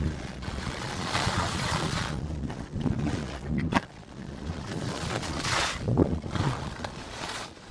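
Skis hissing and scraping over snow through a series of turns, the noise swelling and fading every second or two, with wind rushing over the microphone and a sharp click about three and a half seconds in.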